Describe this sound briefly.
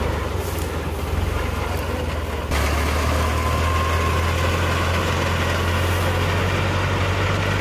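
Al Ghazi 65 hp tractor's diesel engine running steadily under load as it drives a front-mounted wheat reaper through standing wheat.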